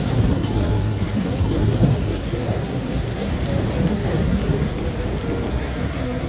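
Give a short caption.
Heavy rain pouring onto wet pavement and the street, a steady hiss with a deep rumble underneath.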